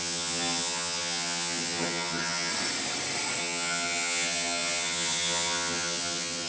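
Small park railroad train running, a steady loud hiss with rolling rail noise.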